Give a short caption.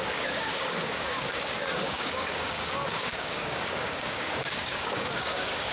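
Background chatter of a riverbank crowd, with no clear words, over steady outdoor noise and a few scattered sharp clicks.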